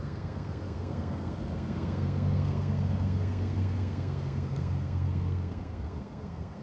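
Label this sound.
vehicle engine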